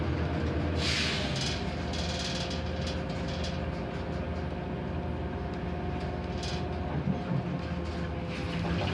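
Inside a NABI 31 LFW transit bus under way: its Cummins Westport ISL G natural-gas engine and drivetrain running steadily with road noise, with a few brief rattles.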